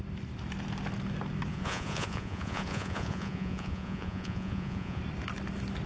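A steady low mechanical hum at a constant pitch, with a few faint clicks and knocks over it.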